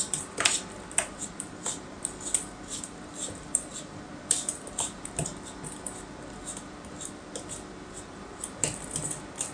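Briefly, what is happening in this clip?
Small knife blade cutting and scraping through a moulded sand figure, the packed sand giving crisp, irregular crunches and crackles as it crumbles.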